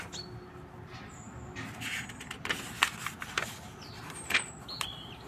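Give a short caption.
Thin notebook pages being handled and turned: paper rustling and crackling on and off.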